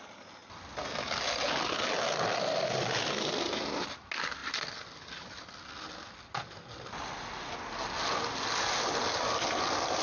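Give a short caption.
Skateboard wheels rolling over concrete paving, broken by sharp clacks of the board being popped and landed.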